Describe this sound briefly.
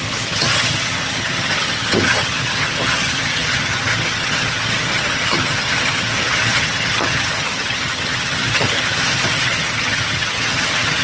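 Penne with shredded chicken and vegetables sizzling steadily in a frying pan.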